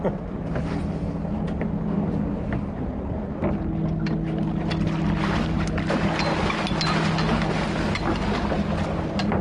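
Boat engine running with a steady low hum, and a hooked king salmon splashing and thrashing at the surface beside the boat from about three and a half seconds in, with scattered sharp splashes.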